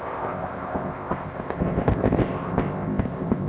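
Thunderstorm: a long low rumble of thunder over rain, swelling about two seconds in, with a few sharp crackles.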